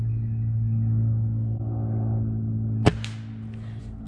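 Gamo Swarm Whisper .22 pellet rifle firing once through its built-in suppressor: a single sharp crack about two and a half seconds in, followed a second later by a fainter click, over a steady low hum.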